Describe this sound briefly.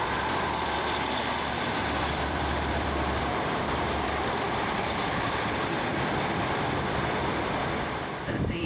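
A Virgin Voyager diesel multiple unit's engines running as it moves off. After a cut, a Class 150 Sprinter diesel unit's engines run loudly as it moves along the platform under the station roof, with a rising whine just after the cut.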